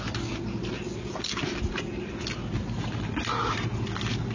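Biting into and chewing a soft tortilla wrap filled with lettuce and shredded carrots, mostly quiet, with a couple of sharp crunches.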